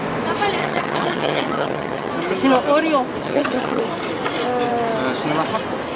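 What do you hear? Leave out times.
Metal spatulas clinking and scraping on a steel rolled-ice-cream cold plate as ice cream is picked at and chopped, with a few sharp clinks scattered through. Background chatter of people talking runs underneath.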